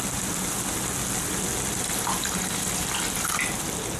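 A little water poured into a stainless frying pan of tomato and harissa sauce frying on low heat, running into the pan over a steady sizzle, with a few light clicks and a sharper one about three and a half seconds in.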